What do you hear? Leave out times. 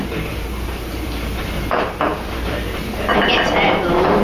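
A spoon clinking against small ceramic bowls as filling is scooped into a bowl.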